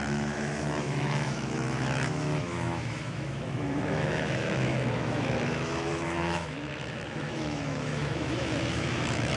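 Several supermotard racing motorcycles running through a corner, their engine notes overlapping and rising and falling in pitch as they brake, shift and accelerate away.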